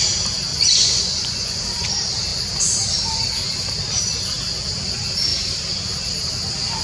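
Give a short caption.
Steady, high-pitched drone of insects over a low, even rumble.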